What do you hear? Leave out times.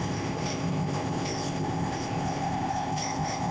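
Three-roll pipe bending machine running steadily. Its small electric motor of about 1 kW drives the rolls through a belt and a worm gearbox.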